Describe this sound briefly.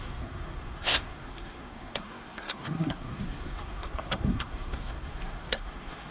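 Scattered light clicks, taps and rattles of hand work on an engine top.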